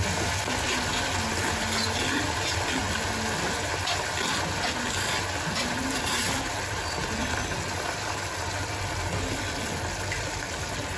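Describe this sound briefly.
Cooking cream poured from a carton into a hot frying pan of sautéed mushrooms: a steady liquid pouring sound over a low hiss.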